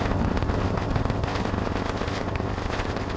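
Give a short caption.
Steady wind buffeting on the microphone and the rumble of mountain bike tyres rolling over a gravel track, with many small clicks and rattles from the bike jolting over stones.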